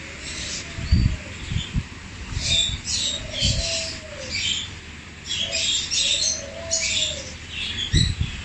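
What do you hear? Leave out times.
Many small cage birds in an aviary chirping and twittering in quick clusters throughout.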